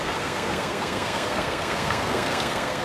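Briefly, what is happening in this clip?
Strong waves breaking against the shore wall and washing across a flooded concrete walkway: a steady rush of water with a few brief louder surges.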